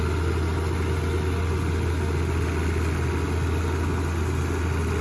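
White 2-105 tractor's diesel engine running steadily: a loud, even drone with a deep hum, no change in speed.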